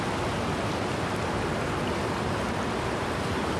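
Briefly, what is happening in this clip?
Fast river water rushing over rocks in rapids, a steady even rush.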